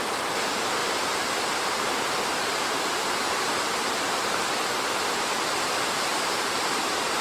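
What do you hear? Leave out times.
Steady rush of the Salto Grande waterfall on the Paine River, falling water and spray.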